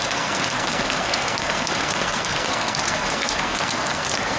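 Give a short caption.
Rain falling on the canal water: a steady hiss dotted with many sharp ticks of single drops.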